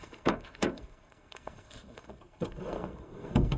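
Handling noises from a Toyota Aygo's body: a couple of light knocks, then a heavy low thump near the end as the rear side door is worked open.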